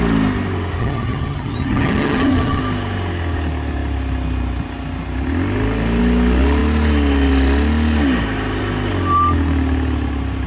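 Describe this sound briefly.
Rock buggy's engine revving up and dropping back again and again, about eight swells, as it crawls its big tyres up and over granite boulders.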